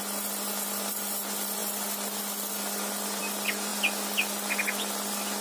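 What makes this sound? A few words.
mixer grinder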